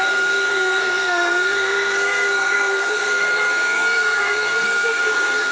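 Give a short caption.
Random orbital sander with its dust extraction running steadily against a car door panel.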